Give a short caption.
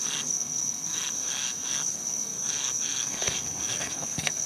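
Insects calling.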